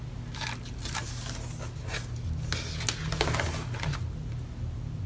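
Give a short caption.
A collaged sketchbook page being turned by hand.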